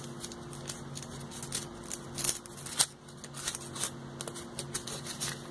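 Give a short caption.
A small folded paper slip being unfolded by hand: quiet, irregular paper crinkles and rustles.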